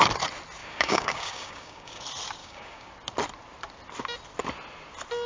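A hand digging tool chopping into forest soil and leaf litter, a few sharp strikes, then a metal detector's coil swept over the hole giving short low beeps from about four seconds in, signalling a metal target still in the ground.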